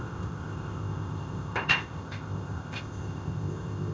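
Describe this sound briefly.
Small knocks and clicks of dishes being handled while plating.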